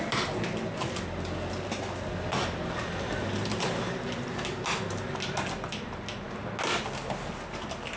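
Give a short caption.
Cardboard box being cut open and its flaps worked back by hand.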